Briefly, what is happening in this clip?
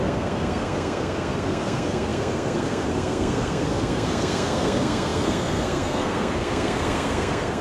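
Ocean surf washing on a beach, with wind buffeting the microphone.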